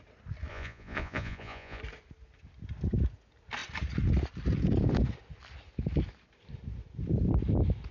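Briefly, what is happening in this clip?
A person walking over dry ground and through weeds.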